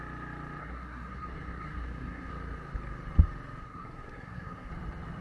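Motorcycle engine running steadily while riding slowly, heard from the rider's helmet. A single sharp thump comes about three and a half seconds in.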